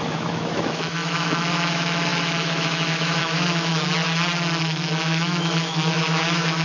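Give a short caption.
Align M480L multicopter's electric motors and propellers whirring steadily, the pitch briefly shifting up and down several times as the motors change speed.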